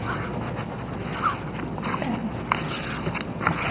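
Soft rustling and rubbing of paper and card under hands pressing and smoothing a freshly glued piece flat, with a few faint clicks.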